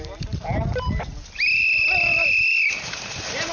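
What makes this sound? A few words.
whistle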